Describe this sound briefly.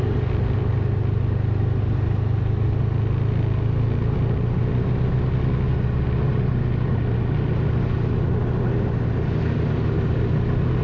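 Snowmobile engine running steadily at cruising speed, heard from on board the moving sled.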